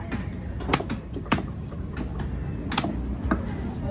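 Heavy knife chopping yellowfin tuna head pieces on a wooden chopping block: about five sharp knocks at irregular intervals.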